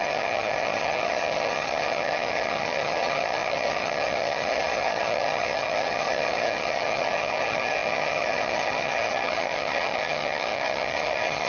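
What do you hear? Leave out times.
Handheld iTeraCare wand running, its built-in fan giving a steady blow-dryer-like whir.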